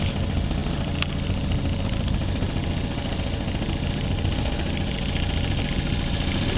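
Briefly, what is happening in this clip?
Boat engine running steadily while the boat moves across calm sea.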